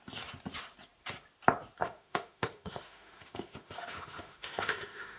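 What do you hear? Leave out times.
A spoon stirring dry flour mixture in a glass bowl.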